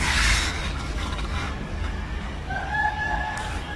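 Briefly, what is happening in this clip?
A4 printer paper being folded by hand on a table: faint rustling and sliding strokes as the folds are creased and pressed flat.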